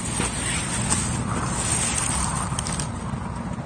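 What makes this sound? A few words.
fish splashing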